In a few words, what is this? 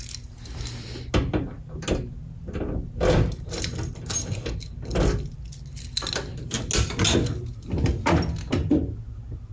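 keys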